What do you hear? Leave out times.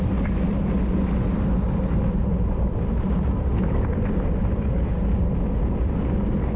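Steady rush of wind and rolling noise from a mountain bike ridden fast in a race, with faint rattles and ticks scattered through it.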